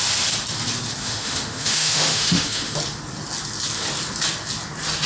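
Crinkly plastic sheet rustling as a cat and kitten roll and wrestle on it, in bursts that are loudest at the start and about one and a half seconds in, with a small click just after the second burst.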